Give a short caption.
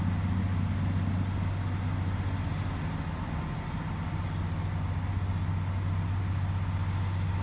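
Diesel engines of an asphalt cold milling machine and the dump truck it is loading, running steadily as the machine grinds up the old road surface, with a low, even drone.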